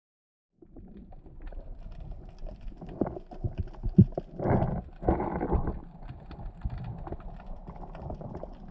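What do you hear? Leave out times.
Underwater sound picked up by a camera in its housing during a breath-hold spearfishing dive: a muffled, steady water noise with many small clicks and knocks and several louder swells.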